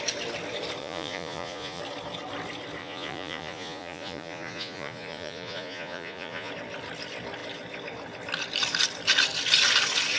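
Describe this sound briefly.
Electric meat grinder running steadily with a motor hum.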